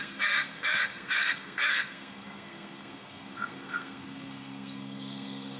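A bird calling: five harsh calls in quick succession, about two a second, then stopping about two seconds in.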